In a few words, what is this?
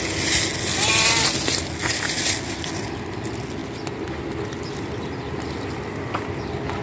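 cat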